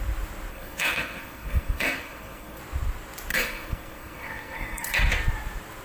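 Kitchen shears cutting up a whole boiled chicken: five sharp snaps as the blades close, at uneven intervals of about a second, with faint handling noise between.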